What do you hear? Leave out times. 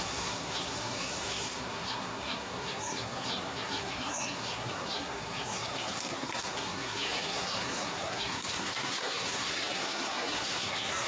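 Outdoor ambience with many short, high chirps of small birds scattered throughout, over a faint low hum.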